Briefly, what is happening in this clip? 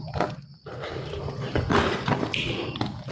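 A person biting and chewing food close to the microphone.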